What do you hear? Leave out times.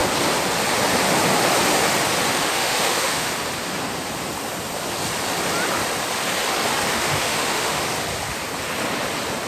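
Small waves breaking and washing up a sandy beach. The surf swells and ebbs.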